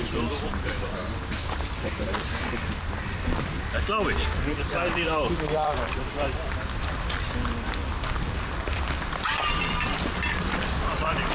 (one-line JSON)
{"title": "cologne, scheibenstreet, horse race track, parking area, flee market", "date": "2009-08-19 13:36:00", "description": "flee market in the early afternoon - talks and sounds while packing\nsoundmap nrw: social ambiences/ listen to the people in & outdoor topographic field recordings", "latitude": "50.98", "longitude": "6.95", "altitude": "45", "timezone": "Europe/Berlin"}